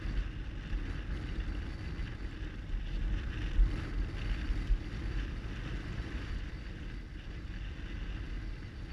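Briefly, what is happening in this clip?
BMW R1200GS Adventure's boxer-twin engine running at a steady riding pace on a gravel track, under wind rushing over the helmet-mounted microphone.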